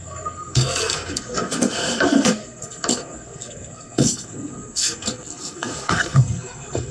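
A spatula scraping and knocking against a wok while stirring a vegetable and tofu stir-fry, in irregular clanks about once or twice a second.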